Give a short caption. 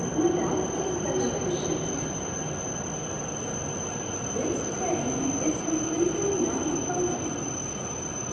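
Hokuriku Shinkansen train pulling in alongside the platform and slowing to a stop.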